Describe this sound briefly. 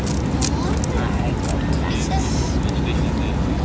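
Steady low drone of an airliner cabin, with frequent quick plastic clicks of a 3x3 Rubik's cube being turned.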